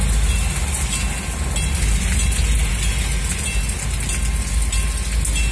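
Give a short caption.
Steady rain pattering on wet ground and surfaces, with a low rumble of wind on the microphone. A departing passenger train fades away in the distance.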